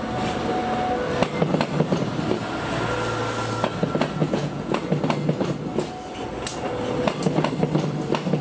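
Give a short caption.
KAI commuter train passing over a level crossing, its wheels clattering loudly over the rail joints above a low engine hum.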